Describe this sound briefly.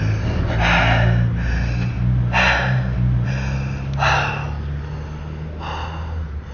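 A man panting hard after exercise.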